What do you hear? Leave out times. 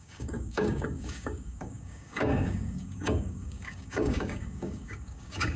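Metal clicks and clunks as a rear brake caliper is worked by hand over new brake pads and onto its caliper bracket: about six separate knocks.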